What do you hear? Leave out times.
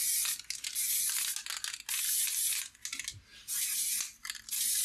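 Aerosol spray-paint can hissing in repeated bursts, short and long, as the nozzle is pressed and released pass after pass to coat the piece in black paint.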